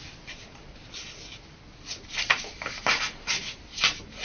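Small scissors cutting paper: faint, short snips, roughly two a second, starting about two seconds in.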